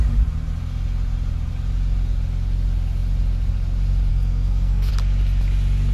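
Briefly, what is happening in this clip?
Car engine started with the key on a freshly replaced battery.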